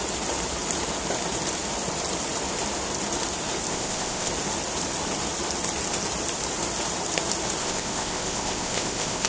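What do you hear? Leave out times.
Mushrooms frying in hot oil in a pan: a steady sizzling hiss with scattered sharp pops.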